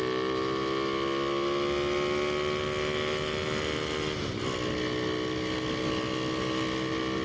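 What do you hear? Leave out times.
Honda Revo Absolute's single-cylinder four-stroke engine, running through a Tsukigi aftermarket exhaust, pulling under throttle while riding.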